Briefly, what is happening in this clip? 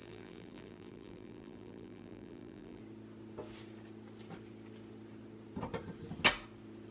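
A steady low hum runs underneath.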